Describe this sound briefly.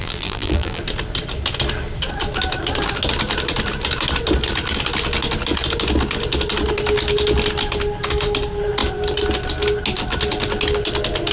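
Typing on a computer keyboard: rapid, irregular key clicks.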